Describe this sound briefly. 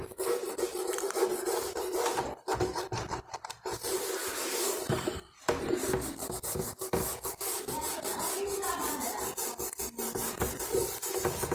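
A whiteboard duster rubbed in quick repeated strokes across a whiteboard, wiping off marker writing.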